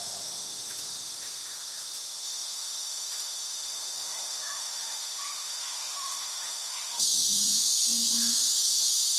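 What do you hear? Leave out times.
Steady, high-pitched insect chorus.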